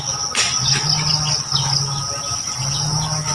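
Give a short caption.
Insects chirring steadily at a high pitch.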